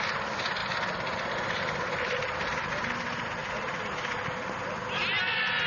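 Open-air ambience with faint distant voices, then a loud, high-pitched cry lasting under a second near the end.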